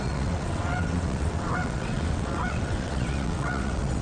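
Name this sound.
goose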